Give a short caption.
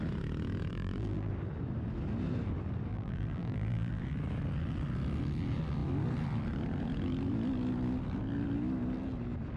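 KTM motocross bike engine revving hard and easing off again and again as it is ridden round a dirt track, with other dirt bikes running close by.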